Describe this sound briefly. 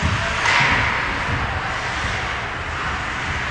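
Ice hockey game sounds: a steady din from the ice, with a few thuds and knocks.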